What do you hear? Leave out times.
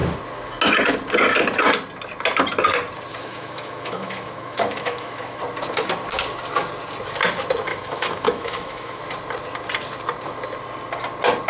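Reel-to-reel tape recorder being handled: a string of irregular mechanical clicks and knocks as the deck is set up by hand.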